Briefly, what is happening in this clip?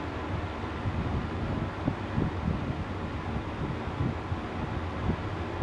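1978 Hitachi Buil-Ace P rope-traction elevator car travelling upward: a steady low rumble of the ride.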